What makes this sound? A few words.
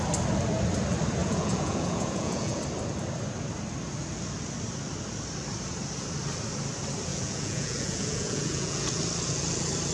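traffic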